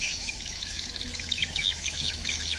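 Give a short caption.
Swiftlet calls: dense, continuous twittering of many rapid overlapping chirps. This is the swiftlet-calling sound used to lure swiftlets to a swiftlet house. A steady low hum sits underneath.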